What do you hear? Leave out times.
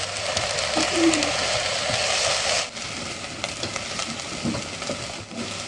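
Rice stir-frying in a pot: a steady sizzle with the scrape and tap of a wooden spatula stirring.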